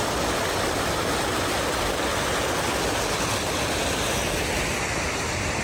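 Water from a plaza fountain's bubbling jets splashing steadily into a shallow pool, easing a little near the end.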